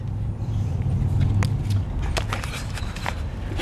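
A handful of short sharp clicks from handling the shift cable end, locked onto the 02J gearbox's selector lever once the cable slack is taken up, over a steady low rumble.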